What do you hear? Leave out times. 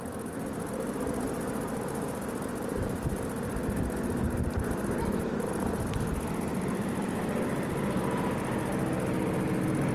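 Massed vintage piston-engined propeller airliners droning overhead in formation.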